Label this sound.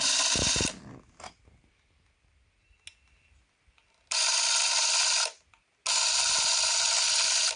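camera motor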